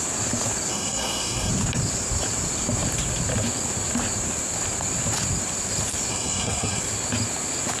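A steady high-pitched insect chorus, with soft, irregular footsteps on a garden path underneath and a single sharp click about one and a half seconds in.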